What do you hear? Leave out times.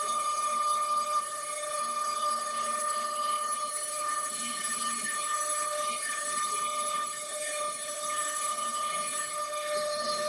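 CNC router spindle whining at one steady pitch while its tapered end mill carves a relief into wood, with lower tones coming and going as the machine moves the cutter.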